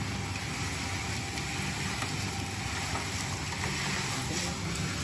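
Rotating drum roaster frying crackers in hot sand over a fire, running with a steady low rumble under an even hiss.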